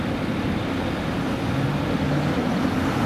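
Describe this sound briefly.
Fire squad truck's engine running as it pulls out of the station.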